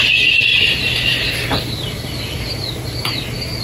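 A picture-book page being turned, a papery rustle in the first second. A few faint high chirps follow, about two-thirds of the way through.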